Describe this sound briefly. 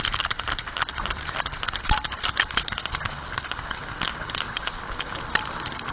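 Rubbing and rustling noise from a camera worn by a Jack Russell terrier, its fur brushing over the microphone as the dog moves, with many sharp clicks and clatters throughout.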